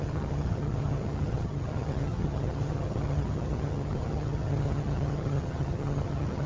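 Hoses spraying high-pressure water jets onto gravel and the steel walls of a barge hold, an even rushing hiss over a steady low machinery drone.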